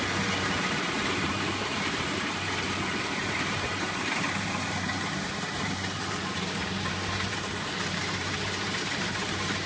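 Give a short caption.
Kubota crawler combine harvester running steadily while cutting and threshing rice.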